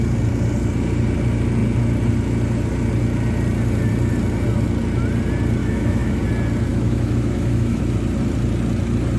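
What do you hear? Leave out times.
Motorboat engine running steadily at an even pitch while the boat is under way.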